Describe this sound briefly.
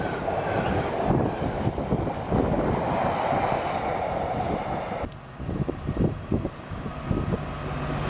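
A GB Railfreight Class 66 diesel locomotive passes close by at the head of a container freight train.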